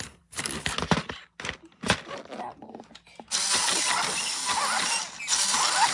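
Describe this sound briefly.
Toy RC car's small electric motor and gears whining as the car drives, with a bright high whine that cuts out briefly a few times as the throttle is let off and applied again.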